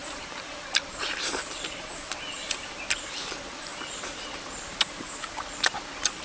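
Mouth sounds of someone eating cooked fish by hand: lip smacks and chewing, heard as sharp clicks every second or so.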